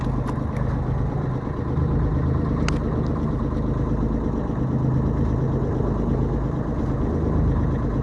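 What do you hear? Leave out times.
Outrigger boat's engine running steadily with a low, even hum.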